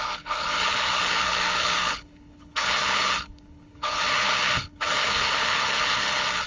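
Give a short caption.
Electric sewing machine stitching a seam through cotton fabric.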